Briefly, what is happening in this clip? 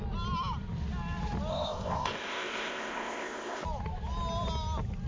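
Heavy wind buffeting the microphone and rushing water as an inflatable tube is towed fast across a lake, with riders yelling short cries over and over.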